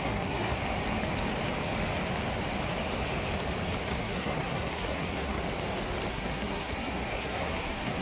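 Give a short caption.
Airbus A321neo jet engines at takeoff power as the airliner climbs away, a steady rushing noise with a high whine.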